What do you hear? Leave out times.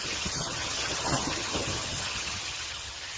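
Skis sliding over packed, groomed snow on a downhill run: a steady hiss and scrape, with wind buffeting the microphone in irregular low thuds.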